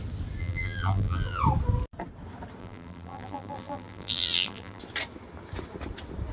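Domestic animal calls: a few short, curving pitched calls over a low rumble, then after an abrupt cut about one and a half seconds in, quieter chirps with a quick high trill about four seconds in.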